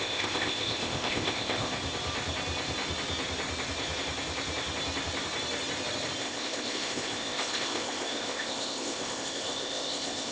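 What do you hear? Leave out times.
Electrolux EWF9042R7WB front-loading washing machine in its spin with a light load.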